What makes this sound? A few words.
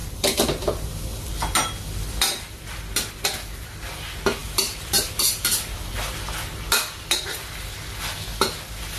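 wok stir-fry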